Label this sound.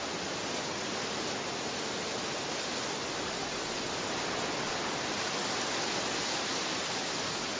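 noise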